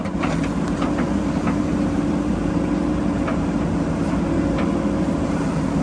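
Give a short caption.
JCB backhoe loader's diesel engine running steadily under work, with scattered short knocks and clatters.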